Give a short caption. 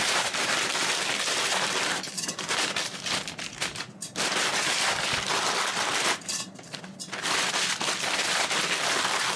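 Plastic noodle packets crinkling in irregular bursts as Korean glass noodles are unpacked and handled.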